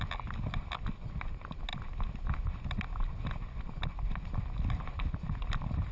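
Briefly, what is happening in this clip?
A Doberman's paws and claws striking bare rock as it runs, in a quick, irregular patter of clicks and thumps. It is heard through a camera strapped to the dog's back, which picks up each jolt of its stride.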